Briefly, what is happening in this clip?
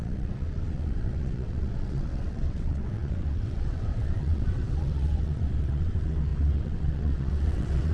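Steady low rumble of passing road traffic.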